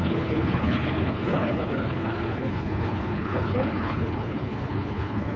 Jacksons Ln, Scarborough, UK - barry sheene classic 2009 ... parade laps ...
barry sheene classic 2009 ... parade laps ... one point stereo mic to minidisk ...